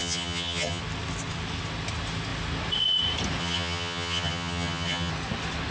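Small clicks and taps of a horn contact wire and its terminal being handled and pushed into the horn clip slot on a steering column, with a brief high squeak about three seconds in. A steady low hum runs underneath.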